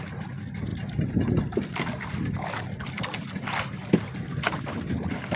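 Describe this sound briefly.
A small fishing boat's engine running steadily, with water sloshing and splashing along the hull and scattered knocks and splashes as fish are hauled in over the side on a hand line.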